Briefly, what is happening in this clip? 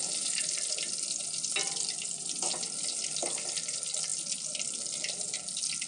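Chicken kofta balls deep-frying in hot oil in an aluminium pot, a steady sizzle, with scattered clicks and scrapes of a slotted spoon against the pot as the koftas are turned.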